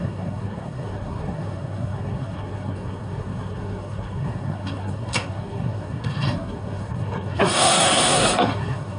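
Steady electrical hum in the driver's cab of an ÖBB class 4124 electric multiple unit. A couple of sharp clicks come about halfway through, and near the end a loud hiss lasts about a second, starting and stopping abruptly.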